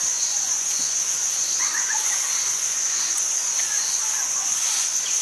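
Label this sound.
insects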